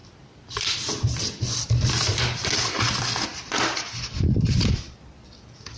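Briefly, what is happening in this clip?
Square origami paper being folded and creased by hand on a tabletop: irregular rustling and sliding as fingers press and run along the folds, coming in bursts.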